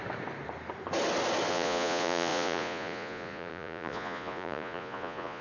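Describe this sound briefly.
Heavy automatic gunfire, many rapid shots crackling densely together from several guns across the city.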